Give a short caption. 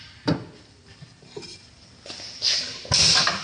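Handling noises on an Edison Diamond Disc phonograph cabinet: a run of separate clicks and knocks as the thick disc record and the reproducer are handled and the record lifted off the turntable.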